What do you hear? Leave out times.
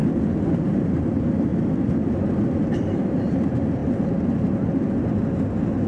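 Steady engine and rushing-air noise heard inside an airliner cabin during the takeoff run and climb: a loud, low, even noise with a faint steady hum.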